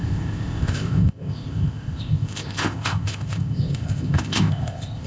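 A steady low hum that cuts off abruptly about a second in. Then the clear plastic vapor barrier inside a car door crinkles and rustles, with small clicks, as hands work among the door lock rods.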